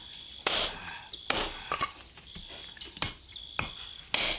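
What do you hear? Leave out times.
Heavy cleaver chopping yak ribs, meat and hard bone, on a thick wooden chopping block.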